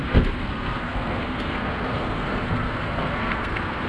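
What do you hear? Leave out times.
Steady wind and road noise of a bicycle ride.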